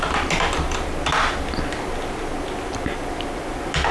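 A few separate keystrokes on a computer keyboard, fairly quiet, with the sharpest click a little over a second in and another near the end.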